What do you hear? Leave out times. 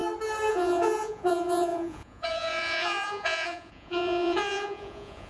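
British Rail Class 185 diesel multiple unit's two-tone horn sounded over and over: short blasts that switch between a higher and a lower note, cut together back to back with abrupt breaks between them.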